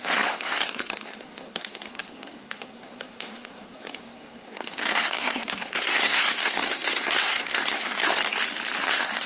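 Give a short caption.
Clear plastic wrapping crinkling and crackling as hands handle and pull open packaged squishy toys.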